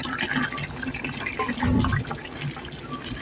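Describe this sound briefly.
Pork adobo sauce bubbling and popping in a pan while a wooden spatula stirs the pork pieces.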